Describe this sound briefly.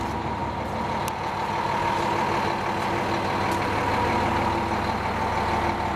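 Diesel engine of a 2008 International 7600 plow truck idling steadily.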